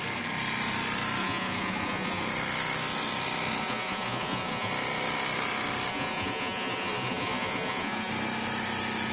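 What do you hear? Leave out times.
Richpeace computerized long-frame sewing machine stitching continuously through upholstery fabric and padding, its sewing head and drive motors running with a steady mechanical hum.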